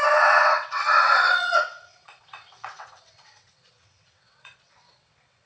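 Rooster crowing once, a loud cock-a-doodle-doo lasting about two seconds, followed by a few faint light taps.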